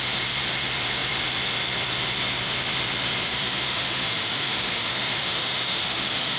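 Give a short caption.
Homemade bandsaw sawmill running loudly with a high whine as its blade cuts through a walnut burl log.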